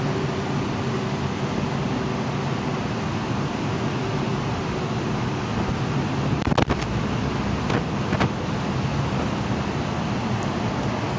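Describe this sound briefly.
Steady low rumble on an underground MRT platform.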